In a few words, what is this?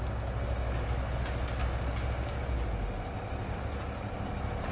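excavator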